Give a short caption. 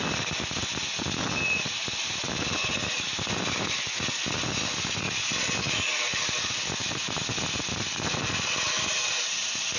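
Band saw running and cutting through wood blocks. The blade bites in many short, irregular cuts over the machine's steady high-pitched running noise.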